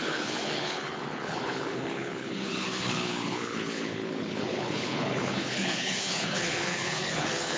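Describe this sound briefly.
Pit bikes and Ohvale minibikes racing past, their small engines revving high and rising and falling in pitch through the gears, one bike after another.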